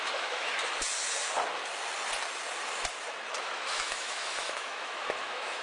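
Car assembly line machinery noise: a steady industrial din with two louder bursts of hiss, about half a second in and about three and a half seconds in, and several short sharp knocks scattered through it.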